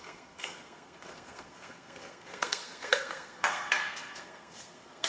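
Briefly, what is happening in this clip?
Cobbler's hammer striking the bottom of a Goodyear-welted boot held on a shoe jack.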